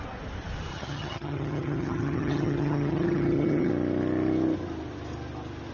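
A car engine running close by, its pitch rising gently as it accelerates, then cutting off suddenly near the end.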